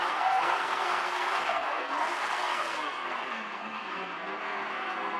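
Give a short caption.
Turbocharged 2JZ straight-six of a Toyota 86 drift car heard from inside the cabin, its note rising and falling with the throttle over the hiss of skidding tyres.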